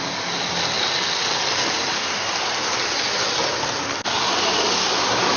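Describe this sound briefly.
Model railway trains running on the layout.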